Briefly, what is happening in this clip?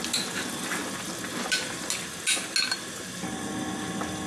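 Clinks, taps and knocks of a metal ladle and utensils against a stainless steel cooking pot, scattered irregularly, with a few louder clattering bursts as ingredients go in.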